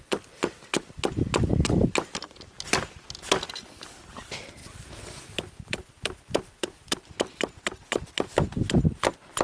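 Hatchet chopping into a wooden branch: a rapid, uneven run of sharp woody knocks, about three a second.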